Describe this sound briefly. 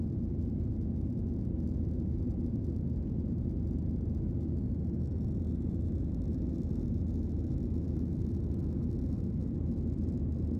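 Steady cabin noise of a Boeing 737-800 in flight, heard inside the cabin at a window seat: a low, even roar of the CFM56-7B turbofan engines and the airflow past the fuselage, with no changes in power.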